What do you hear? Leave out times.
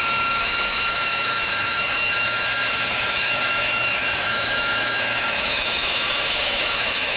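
DeWalt variable-speed rotary polisher with an orange foam pad compounding a plastic taillight lens. It starts up with a rising whine at low speed.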